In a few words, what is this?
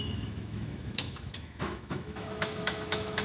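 copier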